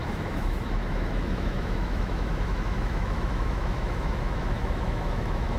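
Marcopolo-bodied intercity coach driving past and pulling away, its diesel engine giving a steady rumble.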